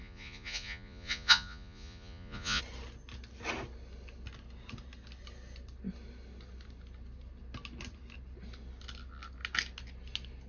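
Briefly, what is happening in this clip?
Refillable tape-runner adhesive dispenser.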